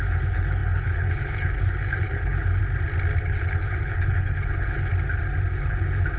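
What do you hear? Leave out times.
Evinrude E-TEC 150 HO outboard, a two-stroke direct-injection V6, running steadily while pushing the boat along, with a loud, even low drone and no change in pitch.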